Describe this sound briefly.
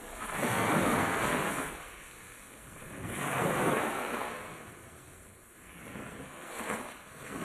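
Waves breaking and washing up on a sandy, rocky shore.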